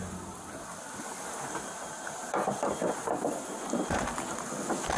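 Footsteps on wooden stairs: a quick run of knocks on the boards starting about halfway through, then two heavier thumps near the end.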